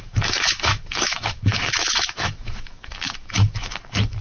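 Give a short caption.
Clear slime with a plastic plant sprig inside being squeezed and kneaded by hand, giving a dense run of irregular crackles and pops with a few louder bursts.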